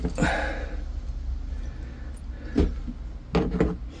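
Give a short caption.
Small steel gun parts being handled: scattered light metallic clicks and clinks as a pin punch is worked out of a shotgun breech block.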